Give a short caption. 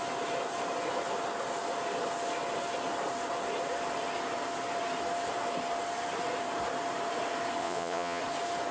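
Vacuum cleaner running steadily: an even rush of air with a steady motor whine.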